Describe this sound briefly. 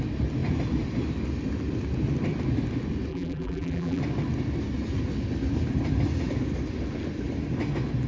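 Freight cars of a Canadian National train rolling past at close range: tank cars and covered hoppers rumbling steadily, their wheels clattering in a repeating rhythm over the rail joints.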